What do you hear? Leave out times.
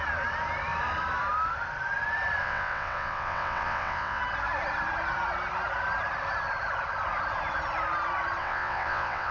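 Many emergency-vehicle sirens from a convoy of police and fire vehicles sounding together, their wails rising and falling out of step with one another over a dense, rapid warbling.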